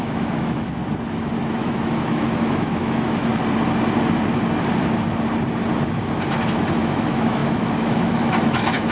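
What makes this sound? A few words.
wrecker engine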